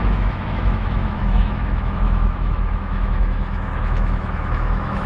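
Vehicle engine running steadily with road noise from driving over a rough dirt track, heard from inside the cab.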